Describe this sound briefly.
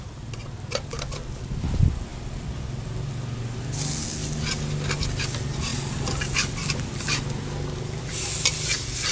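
Egg and vegetable omelette sizzling in oil in a metal frying pan, with a metal spatula scraping and knocking against the pan as the egg is pressed flat and folded.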